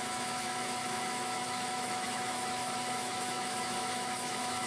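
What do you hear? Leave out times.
Metal lathe running with a steady whine of several tones while its tool takes a heavy 0.075-inch facing cut on a cold-rolled steel part.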